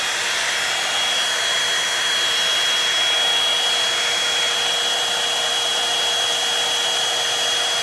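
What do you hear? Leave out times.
Revlon One-Step Volumizer hot-air brush running steadily: an even rush of blown air with a thin, high-pitched whine.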